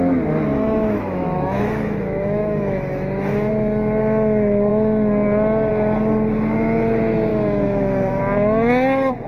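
Snowmobile engine at high revs as the sled spins circles in deep powder. The pitch swells and dips at first, then holds high with a slight waver. It falls off near the end, and a sharp rev blip follows right at the close.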